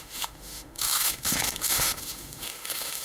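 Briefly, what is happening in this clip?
Hands planting onion sets in stony garden soil.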